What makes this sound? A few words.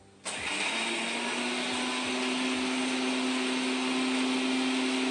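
mixer grinder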